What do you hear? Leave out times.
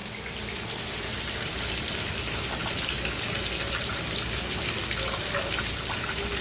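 Rain falling steadily: an even hiss with scattered individual drops ticking close by.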